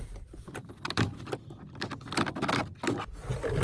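Plastic pillar trim panel being pulled away from the pillar and off its retaining clips: several sharp snaps and clicks, the loudest a little over a second in, with plastic scraping and rustling between them.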